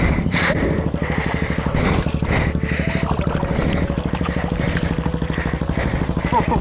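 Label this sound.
motorcycle engine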